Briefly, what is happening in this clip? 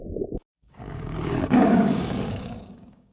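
A string of different animal calls cut one after another.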